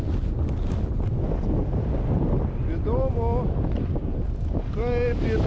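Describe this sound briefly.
Wind buffeting the microphone while a snowboard slides and scrapes down a snowy slope.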